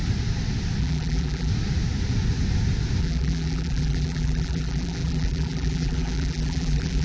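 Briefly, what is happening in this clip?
Niagara Falls' Horseshoe Falls pouring into the gorge: a constant, deep rushing noise of falling water that never lets up.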